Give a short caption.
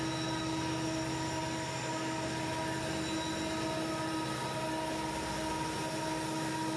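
Union Pacific diesel locomotives hauling a coal train up a grade, their engines working under load.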